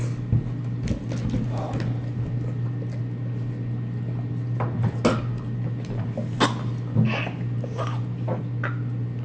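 People gasping, breathing hard and whimpering from the burn of a just-eaten habanero pepper, with scattered sharp knocks and clatter, over a steady low hum.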